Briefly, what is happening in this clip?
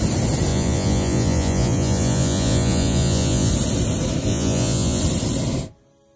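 Hot air balloon's propane burner firing overhead.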